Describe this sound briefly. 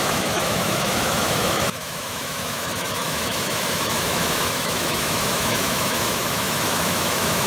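Water released from a dam outlet, a high-pressure jet crashing into a gorge pool with a steady, loud rushing noise.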